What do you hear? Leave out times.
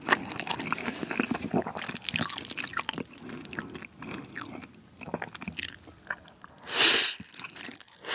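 Close-miked chewing of Jjapagetti black-bean-sauce noodles and fried egg. It is broken by short loud slurps of noodles.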